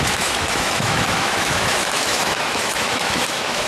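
Ice skate blades scraping and hissing on rink ice as skaters stroke along, a steady crackly rushing noise with a few knocks, the clearest at the start and about a second in.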